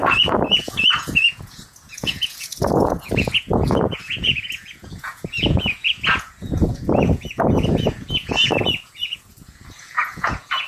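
A flock of ducklings peeping in quick, high-pitched chirps that come in clusters. Louder, irregular muffled thumps and rustles sound between and under the peeps.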